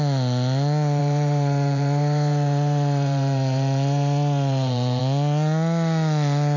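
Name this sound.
chainsaw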